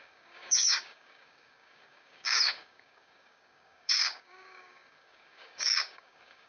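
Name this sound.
blackbird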